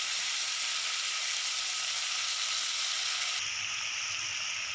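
Boiled vegetables and their cooking water sizzling loudly as they hit hot oil with a tempering of mustard seeds and curry leaves in a kadai. The sizzle eases somewhat about three and a half seconds in.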